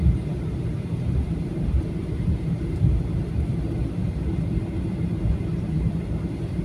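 Boeing 737-800 taxiing, heard from inside the passenger cabin: a steady low rumble of the CFM56 engines at taxi power and the wheels rolling over the taxiway.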